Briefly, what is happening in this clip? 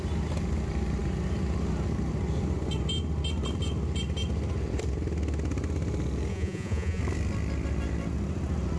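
Motorcycle engine running steadily, with a heavy low rumble.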